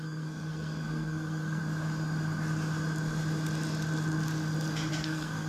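Steady low electrical hum with a faint hiss: room tone, with a few faint clicks about four and a half seconds in.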